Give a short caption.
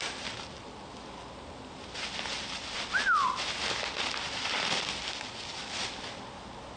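Plastic bags and bubble wrap rustling and crinkling in bursts, with sharp clicks, as small hose clamps are unwrapped.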